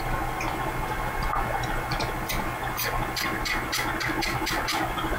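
A faint run of small, sharp clicks, about four a second for a couple of seconds, from a plastic spray bottle of leave-in conditioner being handled.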